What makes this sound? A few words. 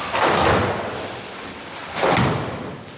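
body fall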